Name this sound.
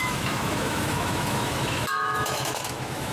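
spatula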